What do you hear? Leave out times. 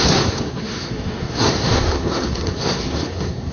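Clear plastic bag crinkling and rustling faintly in short, scattered bursts as hands rummage through the stickers inside it.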